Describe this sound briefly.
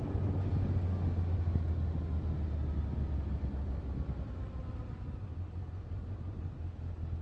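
Motorcycle running along a road, engine note with wind and road noise, the pitch shifting with the throttle.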